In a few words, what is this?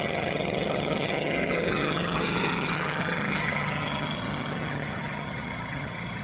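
motorcycle speaker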